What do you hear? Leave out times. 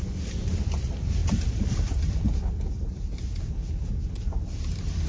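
Honda Ridgeline pickup driving slowly on a gravel road, heard from inside the cab as a steady low rumble of engine and tyres.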